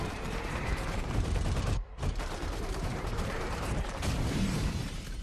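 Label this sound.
machine gun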